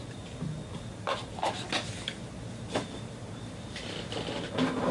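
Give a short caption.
Trading cards and their packaging being handled and set down on a table.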